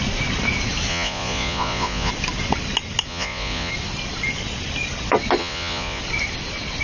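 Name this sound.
plastic bag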